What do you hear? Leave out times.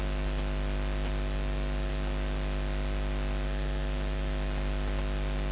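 Steady electrical mains hum with a ladder of overtones over faint hiss, with a couple of very faint clicks.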